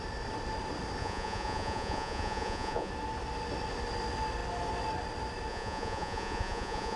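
Loud, steady drone of running shop machinery, with several high, steady whining tones over it.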